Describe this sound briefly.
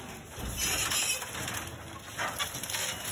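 Wooden pallets cracking and splintering as a compactor truck's hydraulic plate presses them down into a steel dumpster, a dense run of crackles and snaps. The truck's engine runs underneath as a steady low rumble.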